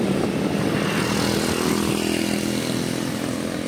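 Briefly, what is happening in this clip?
Wind rushing over the microphone of a moving road bike.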